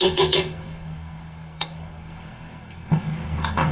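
A small metal spoon clinking about five times in quick succession against a jar or the pot rim while spice is measured into a clay cooking pot, then a single light tap and some softer handling noise near the end.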